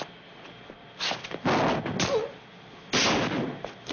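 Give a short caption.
Fight-scene foley performed live: a string of sharp punches, thuds and body blows.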